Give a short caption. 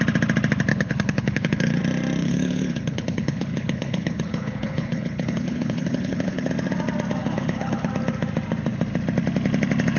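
Yamaha RX115's two-stroke single-cylinder engine running as the bike is ridden slowly around, its revs rising and falling several times.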